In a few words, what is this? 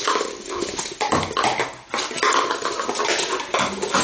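dog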